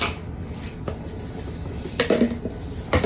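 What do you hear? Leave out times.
Plastic clicks and knocks from a personal blender's cup being twisted off its motor base and its blade assembly unscrewed and set down on a wooden cutting board.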